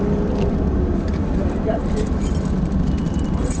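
Steady low rumble of a vehicle engine and road traffic, with faint light clinking in the second half.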